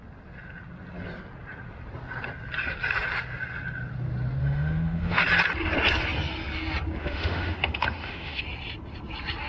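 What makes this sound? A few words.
trolling motor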